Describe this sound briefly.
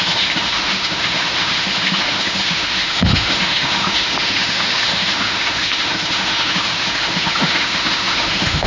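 Water running and pouring steadily, with a few scattered knocks and clatters.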